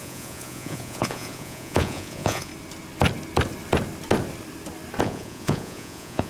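A knife chopping on a cutting board: about ten sharp chops at an uneven pace, starting about a second in.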